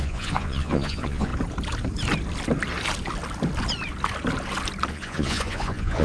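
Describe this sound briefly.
Water slapping and splashing against a Hobie Outback kayak's hull as it moves, in short irregular splashes, over a steady wind rumble on the microphone.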